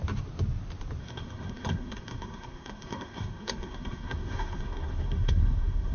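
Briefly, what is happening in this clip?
Small screwdriver tips scraping and clicking against a plastic trim cap as it is pried out of a truck door-handle recess. Scattered light clicks and taps.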